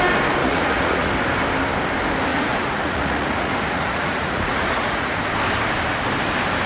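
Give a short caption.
Trams running on a street-side track amid passing road traffic, a steady rumble of wheels and engines.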